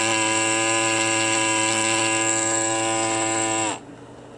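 Pneumatic air scribe buzzing steadily as it chips rock matrix off a fossil crab concretion; it cuts off about four seconds in, the pitch sagging slightly as it winds down.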